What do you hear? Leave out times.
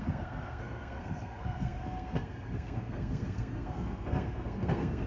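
Commuter train running at speed, heard from inside the car.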